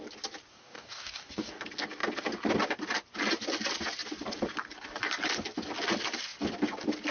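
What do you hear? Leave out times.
Rubbery Plasti-Dip coating being peeled by hand off a car's sheet-metal trunk lid: a dense run of short, irregular tearing and crackling sounds.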